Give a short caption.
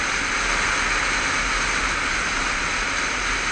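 Wind rushing over the microphone of a motorcycle-mounted camera.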